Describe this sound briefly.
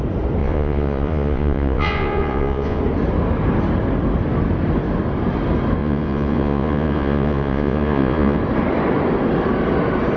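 A four-car set of R46 New York City subway cars running through an underground station without stopping, making a loud, steady rumble on the rails.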